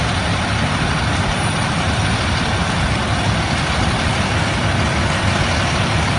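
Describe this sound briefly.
A fire engine's diesel engine running as the pumper rolls slowly out of the station and along the road.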